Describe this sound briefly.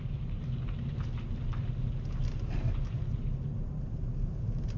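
Steady low rumble of a car's engine and tyres on a wet road, heard from inside the cabin, with a few faint ticks.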